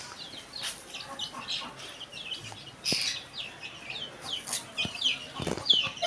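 A group of young chickens peeping, many short falling chirps overlapping, with a few soft knocks and one louder thump near the end.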